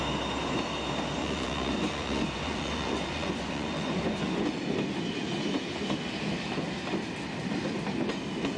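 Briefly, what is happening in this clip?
SNCF BB 67500-series diesel locomotive hauling a train of passenger coaches past at close range.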